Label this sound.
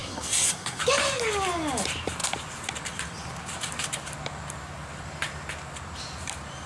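voice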